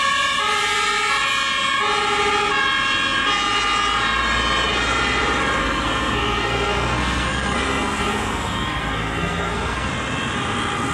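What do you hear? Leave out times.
German two-tone emergency-vehicle sirens (Martinshorn) alternating high and low.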